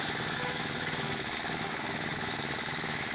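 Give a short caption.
Diesel engine running steadily at idle with an even, rapid low beat.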